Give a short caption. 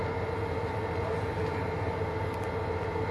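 Sightseeing boat's engine running steadily, an even drone with a held hum, heard from inside the passenger cabin.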